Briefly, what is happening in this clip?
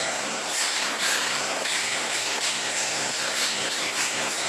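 1932 Ford AA truck's four-cylinder engine running steadily on its first start after long storage.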